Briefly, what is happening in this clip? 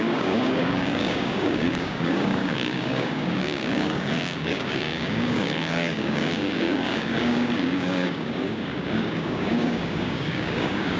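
Several four-stroke motocross bikes running hard on a supercross track, their engines revving up and down as riders accelerate, shift and back off over the jumps.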